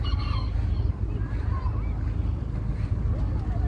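Steady low rumble of wind buffeting the microphone, with faint voices of people around.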